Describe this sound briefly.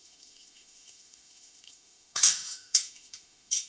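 Milk poured faintly into flour in a steel bowl.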